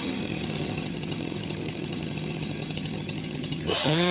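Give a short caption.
Two-stroke chainsaw revved to full throttle in short bursts, dropping back to idle between them.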